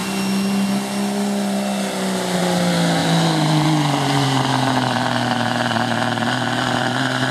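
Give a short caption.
Diesel pickup truck pulling a weight sled at full throttle. The engine runs hard at high revs, its pitch climbing and sagging under the load.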